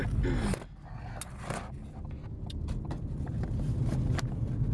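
Car cabin noise while driving: a steady low rumble of engine and tyres, with a few light knocks as the dash-mounted camera shifts during a turn.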